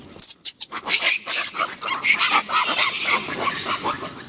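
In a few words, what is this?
monkey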